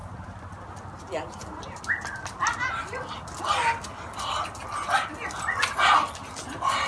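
A dog whimpering and giving short yips, mixed with people's voices.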